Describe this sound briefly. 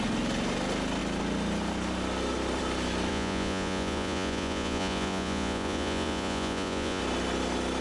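Norwood HD36 portable band sawmill's gas engine revving up and running steadily under load as the band blade saws through a post oak log.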